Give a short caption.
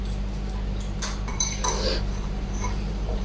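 Metal spoon pressing and scraping grated raw potato pulp against a small wire-mesh sieve to squeeze out its juice.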